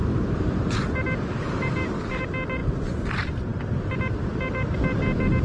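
XP Deus 2 metal detector sounding groups of short, steady-pitched beeps as its coil is swept back and forth over a buried target. The repeated, consistent tone is the solid non-iron target signal that reads around 61. Under it runs a steady wash of surf and wind.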